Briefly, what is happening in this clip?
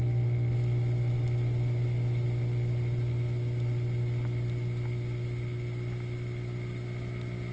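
Steady low electric hum of an aquarium pump, heard underwater through the water of a saltwater reef tank.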